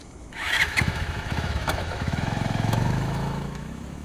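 A motorcycle engine starts about half a second in and runs with a fast, even firing beat. Its note rises as it revs, then fades away near the end.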